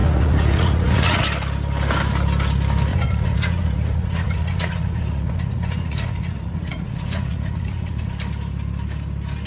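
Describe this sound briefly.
A tractor engine running steadily while it pulls a sensor-guided inter-row hoe, with many small clicks and clanks from the working implement.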